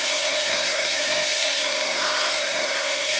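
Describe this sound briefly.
A Harbor Freight wet/dry shop vac running, sucking limescale sediment out of an electric water heater tank through a narrow homemade aluminum wand.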